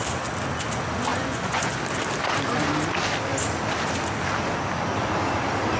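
Light footsteps on dry leaves, twigs and dirt: a scatter of soft crunches and clicks, a few sharper ones in the middle, over a low outdoor background.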